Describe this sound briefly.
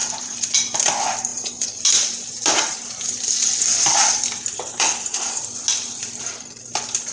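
Bone-in pieces of meat sizzling as they brown in butter and oil in a nonstick sauté pan, with frequent sharp clicks and scrapes of metal tongs against the pan as the pieces are turned.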